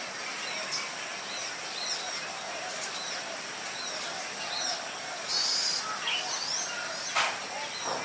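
Morning bird chorus: many short, high chirps and whistles from several birds over a steady outdoor hiss. Near the end come two louder, harsher sounds about a second apart.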